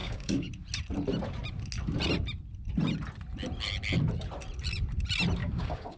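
Irregular patter of taps and slaps as a small speckled trout is handled and flops against the aluminium deck of a jon boat.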